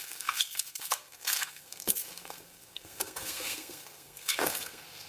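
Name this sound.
bubble wrap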